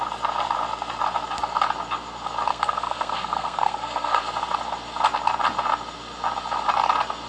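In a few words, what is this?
wind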